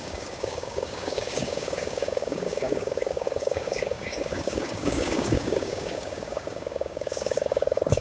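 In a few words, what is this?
fishing reel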